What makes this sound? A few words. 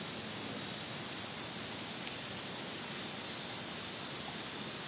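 cicada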